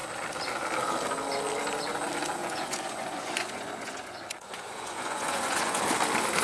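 Homemade RC car's electric motor and plywood gear train running as it drives, a mechanical whirring rattle whose pitch rises and falls with speed.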